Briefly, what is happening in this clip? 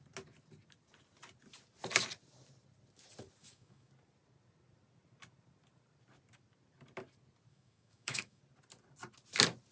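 Irregular clicks, taps and knocks of a plastic screen-printing frame and double-sided tape being handled on a work surface.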